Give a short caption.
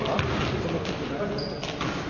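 Basketball being dribbled on a gym floor.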